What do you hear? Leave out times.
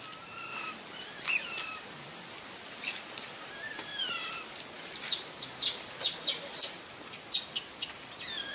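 Outdoor tree ambience: a steady high insect drone.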